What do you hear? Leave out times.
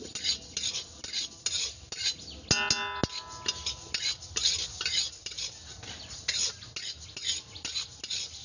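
Metal spatula stirring and scraping dry moong dal around a black wok as it is dry-roasted, a steady run of short rasping strokes over the rattle of the grains.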